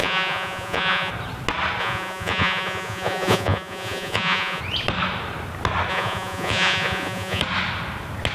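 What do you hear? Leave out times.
A hatchet pounds the top of an upright wooden pole, driving it into the ground.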